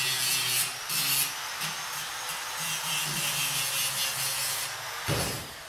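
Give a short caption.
Angle grinder with a twisted-knot wire wheel scrubbing paint off a steel square tube: a loud, harsh hiss over a steady motor hum.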